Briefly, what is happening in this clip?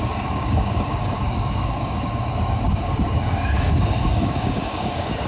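Freshly lit Aida 1215 kerosene pressure lantern burning with a steady hiss from its burner.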